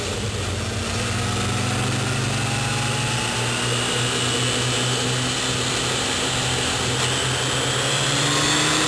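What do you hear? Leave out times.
Car engine and road noise heard inside the moving car's cabin, a steady low hum.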